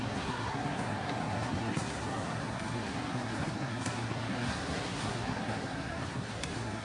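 Steady street noise of passing traffic, with a sharp tick about one and a half seconds in.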